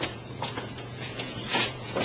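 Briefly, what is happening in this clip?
Irregular rubbing, scraping and rustling of craft materials being handled on a bench.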